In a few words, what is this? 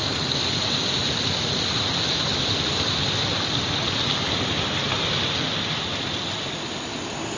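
river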